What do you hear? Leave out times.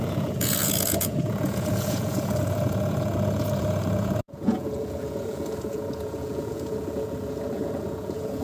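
A few clicks and handling noises.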